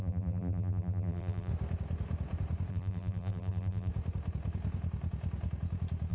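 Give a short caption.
Sport motorcycle engine idling steadily, heard close up from a camera mounted on the bike.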